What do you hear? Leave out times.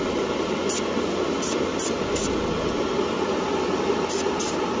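Steady whoosh of a spray booth's extractor fan, with short, irregular high hisses of an airbrush spraying paint in quick bursts.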